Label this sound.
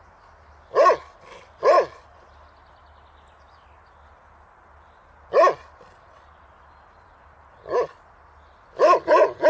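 dog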